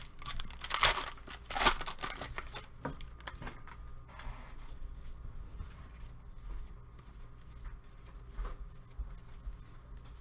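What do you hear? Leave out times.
Foil trading-card packs being torn open and crinkled by hand, in irregular bursts, with the cardboard box and cards rustling between them.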